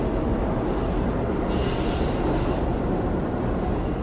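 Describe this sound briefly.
New York subway train's wheels squealing on the rails in several high, shifting tones over a steady low rumble.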